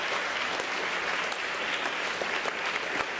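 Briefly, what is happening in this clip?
Audience of schoolchildren applauding.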